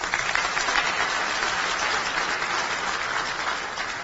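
Audience applause, fairly quiet and even, thinning out near the end.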